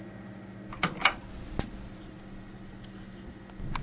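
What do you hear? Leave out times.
Crickets chirping with several dull thunks, like a door and footsteps.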